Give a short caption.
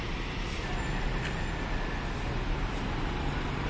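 Diesel engine of a Mercedes-Benz coach running as the bus pulls slowly forward, a steady low rumble.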